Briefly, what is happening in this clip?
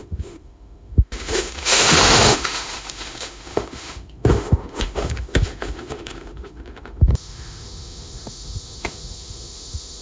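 A cardboard box being torn open by hand, with tearing cardboard and the crinkling plastic bags of tofu cat litter inside being handled, broken by a few knocks.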